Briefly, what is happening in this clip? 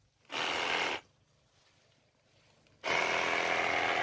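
Three loud bursts of rustling, scraping noise from haskap bush branches being handled during the berry harvest.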